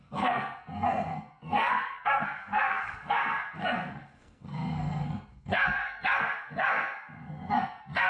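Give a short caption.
Labrador retriever puppies barking and growling in play: a rapid run of short barks and growls, broken by a few brief pauses.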